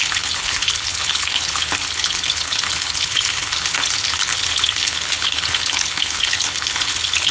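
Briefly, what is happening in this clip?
Chicken wings frying in hot oil in a nonstick frying pan: a steady, dense crackling sizzle.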